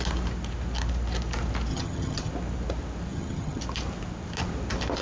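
Paper cut-outs being handled and tucked into place on a collage page: light, irregular rustles and crinkling clicks, over a steady low hum.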